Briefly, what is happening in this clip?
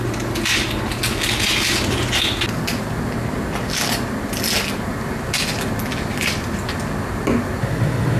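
Kitchen knife peeling and trimming a red onion held in the hand, its dry skin crackling: a string of short crisp snicks at uneven intervals.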